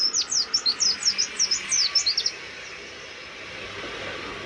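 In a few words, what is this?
white-eye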